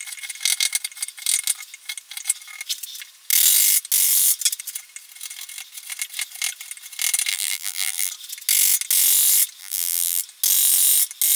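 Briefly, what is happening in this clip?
Hand file working the wooden guitar neck.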